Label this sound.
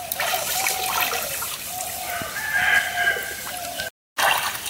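birds, water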